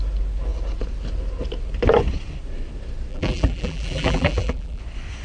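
Small handling noises: one sharp knock about one and a half seconds in, then about a second of scratchy rustling and scraping, and a fainter rustle near the end.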